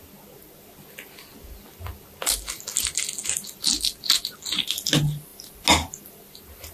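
Table knife cutting through a tomato-stewed hamburger steak: a run of short scratchy, crackling sawing sounds starting about two seconds in, then one sharp clink near the end as the metal knife meets the ceramic bowl.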